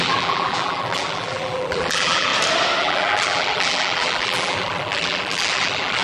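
Inline hockey play on a wooden hall floor: skate wheels rolling with a constant hiss, and repeated sharp clacks and thuds of sticks on the puck and floor, echoing in the hall. Voices call faintly now and then.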